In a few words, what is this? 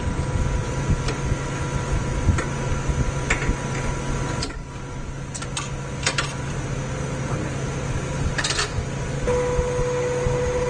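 machinery hum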